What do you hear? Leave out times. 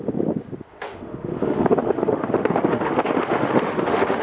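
Arno Silence Force 40 cm electric desk fan running: a steady rush of moving air.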